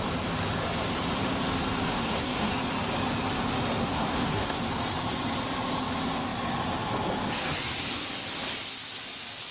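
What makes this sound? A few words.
steam locomotive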